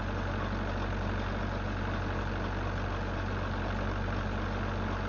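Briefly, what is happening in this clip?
Tow truck engine idling steadily.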